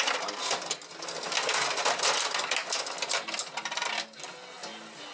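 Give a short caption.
Gretzky rod table hockey game in fast play.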